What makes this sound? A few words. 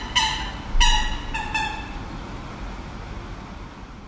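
bell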